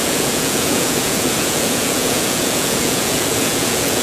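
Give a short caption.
Mountain river rushing over stones: a steady, even roar of water.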